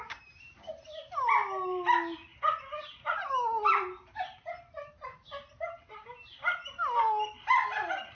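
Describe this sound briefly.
A dog whining and yelping in a quick series of cries, each sliding down in pitch.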